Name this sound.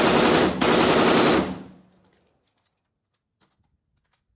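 rifle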